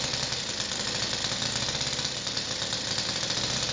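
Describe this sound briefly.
Saito FG-30B 30cc four-stroke gasoline model-airplane engine running steadily on a test stand with its propeller spinning, during its break-in run.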